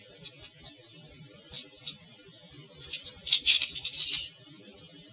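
Small hard-plastic model-kit parts being handled and fitted together: faint clicks and scraping rubs, scattered at first, then a denser run of rubbing and clicking about three to four and a half seconds in, as the grey beam-shield emitter is worked into the clear purple plastic beam shield.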